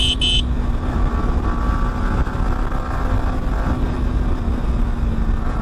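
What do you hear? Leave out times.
Yamaha R15 V4's single-cylinder engine running at a steady cruising speed, heard from the rider's seat under heavy wind rumble on the microphone.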